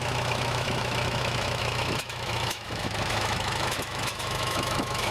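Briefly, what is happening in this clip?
A 1954 Farmall Super M-TA tractor's four-cylinder engine starting.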